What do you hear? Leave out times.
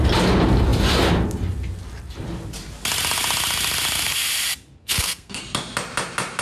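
Workshop tool noises from motorcycle parts being worked on: loud knocks and clatter.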